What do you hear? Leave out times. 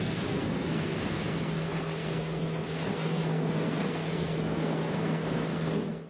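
Motorboat running at speed across calm water: a steady engine hum under the rush of water and wind buffeting the microphone.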